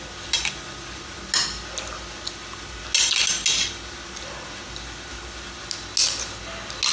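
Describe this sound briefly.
Mud crab claw shells cracking and clicking as they are bitten open and handled. There are about a dozen sharp, irregular cracks and clicks.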